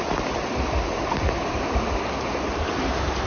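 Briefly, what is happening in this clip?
Shallow creek running over rocks and gravel, a steady rushing, with a few faint clicks.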